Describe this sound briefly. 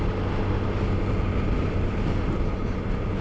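Honda XRE 300 single-cylinder motorcycle engine running at a steady cruising speed, its pitch unchanging, under a constant rush of wind and road noise.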